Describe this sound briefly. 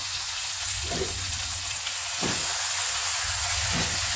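Chopped shallots, garlic, chili, tomato and spring onion sizzling steadily in hot oil in a nonstick pan, with a spatula stirring them a few times.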